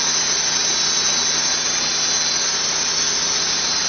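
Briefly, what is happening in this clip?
Wood-Mizer LX150 bandsaw mill sawing through a cherry log: the band blade cutting the wood steadily over the mill's engine running under load.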